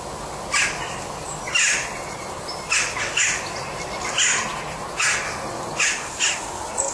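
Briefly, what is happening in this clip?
Crows cawing.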